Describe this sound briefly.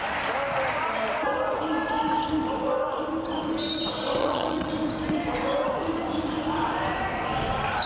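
Live basketball game sound in a large gymnasium: several voices shouting and calling continuously from players and the bench, with the ball bouncing on the hardwood floor now and then.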